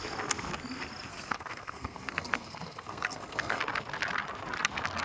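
Wind buffeting the microphone and road noise while riding on a two-wheeler, with scattered clicks and rattles.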